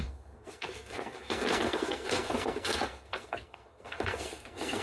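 Irregular tapping and clicking, with rustling, as objects are handled close to the microphone.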